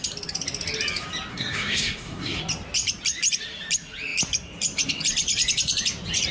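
A flock of Fischer's lovebirds in an aviary cage chattering with rapid, high chirps throughout, with a long fast run of chirps about four and a half seconds in.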